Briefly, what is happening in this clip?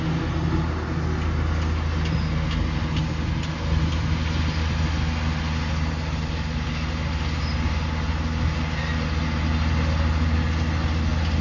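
Diesel engine of heavy earthmoving machinery running steadily, a deep drone that swells and eases slightly.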